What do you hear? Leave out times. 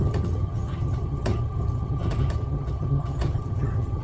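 Ride inside a battery-electric Heathrow ULTra pod: a low rumble of its rubber tyres on the concrete guideway under a steady two-note electric whine, with frequent clicks and rattles from the cabin.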